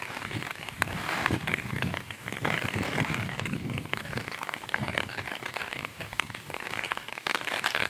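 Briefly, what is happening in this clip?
Heavy rain falling steadily, a dense patter of many drops on wet ground and pools, with uneven low rumbling swells underneath.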